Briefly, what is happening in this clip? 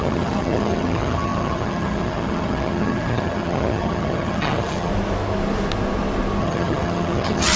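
Steady low hum and rumble of the train carriage heard inside its toilet cubicle.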